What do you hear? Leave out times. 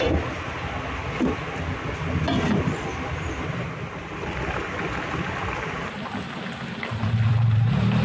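Water pouring into a pan of vegetables and fish.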